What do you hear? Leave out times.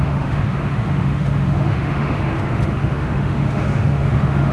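Boeing 737 turbofan engines at taxi power: a steady low hum over a broad rush that holds at an even level.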